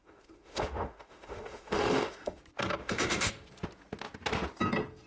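Irregular knocks, clinks and short scrapes of metal hand tools being handled, with a cluster of light strikes around the middle and again near the end.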